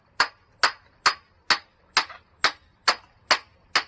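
A hammer striking the back of a hatchet, metal on metal, in a steady rhythm of about two blows a second, each blow ringing briefly. The hatchet is being driven into the top of a log to split off thin slivers of kindling.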